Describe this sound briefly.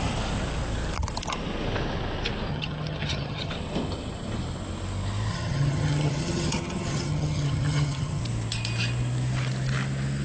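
Motor vehicle traffic on the bridge road: a low rumble.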